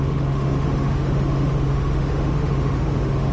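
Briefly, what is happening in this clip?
Helicopter running steadily: an even, unchanging hum of engine and rotor with several steady tones in it.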